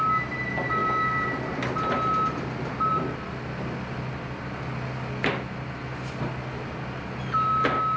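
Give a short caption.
Cat 316 hydraulic excavator unloading off a trailer.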